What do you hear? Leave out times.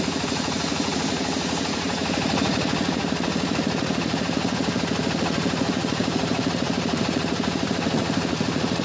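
Band sawmill running steadily with an even, rapid pulsing hum from its drive, while the band-saw blade cuts through a mahogany log.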